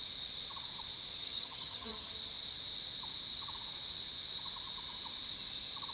油茶園, 五城村 Yuchih Township - In the morning
Cicada sounds, Birds called, early morning
Zoom H2n MS+XY
Yuchi Township, 華龍巷43號, June 2016